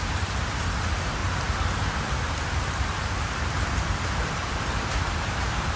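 Steady rain falling, an even hiss with faint scattered drip ticks, over a low steady rumble.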